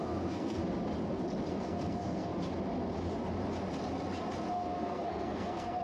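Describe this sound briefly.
Melbourne Metro electric suburban train passing overhead on a concrete viaduct: wheels clattering over the rail joints, with steady whining tones.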